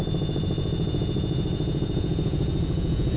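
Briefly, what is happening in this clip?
Robinson R66 helicopter in flight: steady heavy rotor and turboshaft engine noise, with a faint high turbine whine over it.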